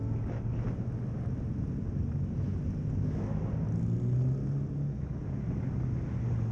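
Motorcycle engine running at low revs while riding slowly in traffic, its pitch rising a little about three and a half seconds in, over steady road noise.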